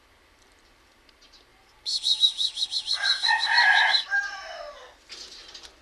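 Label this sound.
rooster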